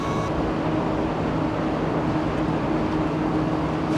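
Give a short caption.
Factory-floor machinery ambience: a steady mechanical hum and noise with thin whining tones.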